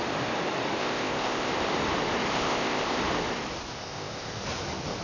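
Sea surf breaking and washing in, a steady rush that drops somewhat about three and a half seconds in.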